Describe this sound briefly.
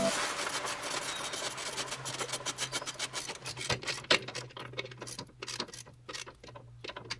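Socket ratchet clicking in rapid runs as the expansion tank's mounting bolts are run down.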